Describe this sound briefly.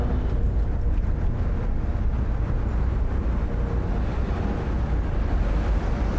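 City road traffic: a steady, heavy low rumble of passing vehicles.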